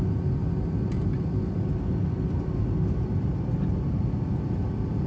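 Steady cabin noise inside a British Airways Airbus A319-131 during its descent: an even low roar of airflow and engines, with a faint steady hum running through it.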